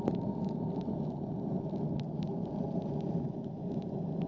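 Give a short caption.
Steady, muffled rumble of a bicycle riding on wet pavement, picked up by a camera mounted on the bike, with occasional sharp knocks and rattles over bumps.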